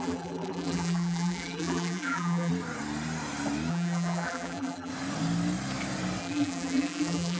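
Off-road 4x4 engine revving hard and unevenly as the vehicle claws its way up a deep muddy slope, its pitch rising and falling again about every second.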